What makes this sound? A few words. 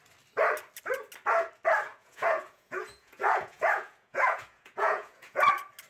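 dog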